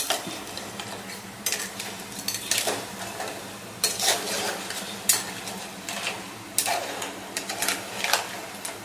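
A spoon stirring crab curry in a stainless steel pot, with irregular clinks and scrapes against the pot's side, over a faint steady low hum.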